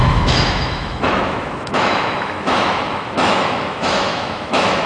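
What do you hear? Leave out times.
A loud ringing impact with a deep rumble.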